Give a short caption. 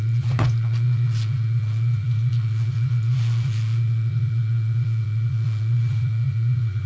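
Electric motor humming steadily at a low pitch.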